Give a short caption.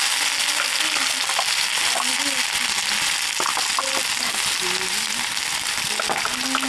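Eggs frying in hot oil in a pan.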